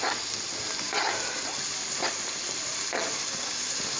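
Chopped onions frying in hot oil on a high flame: a steady sizzle, with four scrapes of a spoon through the pan, about one a second, as they are stirred.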